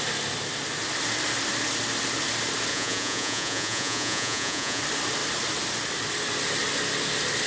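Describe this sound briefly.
Plastic-bottle recycling machinery running steadily, with water rushing through the flake-washing line.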